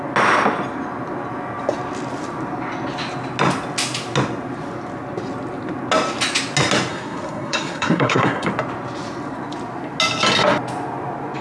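Frying pan and utensils knocking and scraping against a ceramic bowl as a katsudon topping is slid from the pan onto rice: scattered sharp clinks, several in quick clusters.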